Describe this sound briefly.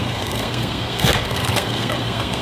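A lever-mounted jakdu chopper blade chopping through a crisp whole fried chicken onto a wooden board.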